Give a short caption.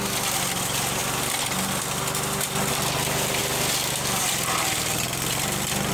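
Petrol walk-behind lawn mower running under heavy load as it mulches leafy branches and overgrown weeds.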